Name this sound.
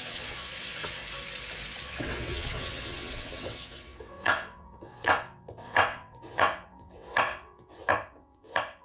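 knife chopping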